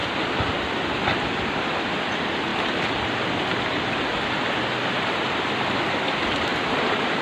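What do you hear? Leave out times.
Shallow river flowing over stones, a steady rushing hiss, with a few sharp clicks.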